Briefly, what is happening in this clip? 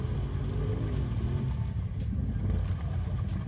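Snorkeled Honda 420 ATV's single-cylinder engine running under load as the quad is driven through deep mud water.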